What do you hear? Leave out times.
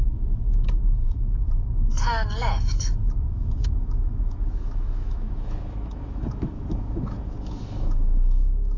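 Steady low road and engine rumble inside a moving car's cabin. It eases slightly.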